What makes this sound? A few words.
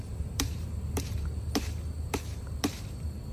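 knocking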